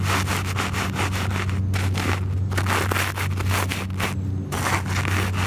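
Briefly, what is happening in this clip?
Sears Gold Bond work shoes grinding and crushing crouton crumbs into pavement: gritty scraping crunches, one stroke after another with short pauses between.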